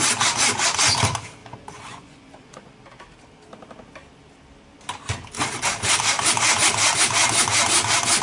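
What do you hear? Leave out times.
Hand backsaw in a miter box cutting through wooden dowels with quick back-and-forth strokes.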